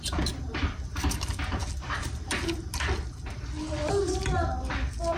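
Metal forks clicking and scraping against a cooking pot while shredding cooked chicken, a quick, irregular run of clicks. Faint voices come in over it in the second half.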